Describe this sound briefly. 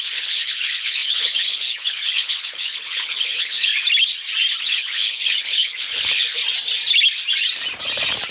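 Many budgerigars chattering at once, a dense unbroken mix of high chirps and warbles from a flock kept in cages.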